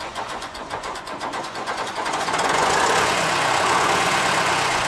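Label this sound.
diesel locomotive engine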